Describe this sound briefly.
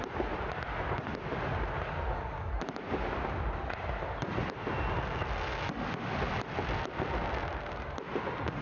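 Fireworks display of large-calibre aerial shells bursting in quick succession.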